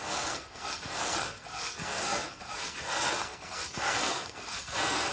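Wooden and leather hand bellows being pumped into a wood stove's firebox, each squeeze pushing a whooshing puff of air onto the coals to rekindle the fire. The puffs come in a steady rhythm, one or two a second.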